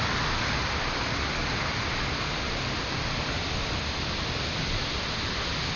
桃米巷, 埔里鎮桃米里, Nantou County - Walking in a small way
Walking in a small way, Frog chirping, Insect sounds, Stream